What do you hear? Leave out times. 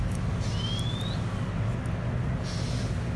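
Steady low mechanical hum, like a distant engine.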